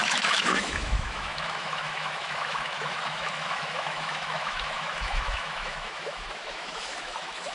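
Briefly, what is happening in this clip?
Small stream running over stones close to the microphone, a steady watery rush.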